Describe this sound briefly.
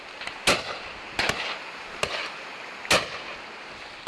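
Shotgun shots at game birds, many in succession at irregular intervals, some close and loud and others fainter and farther off.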